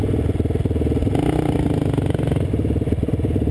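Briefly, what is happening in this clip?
Single-cylinder four-stroke sport quad engines running along a trail, the nearer one rising and falling with the throttle.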